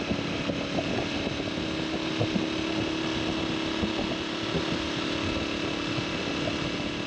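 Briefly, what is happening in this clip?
Motorcycle engine running steadily while being ridden, a continuous drone with one held tone.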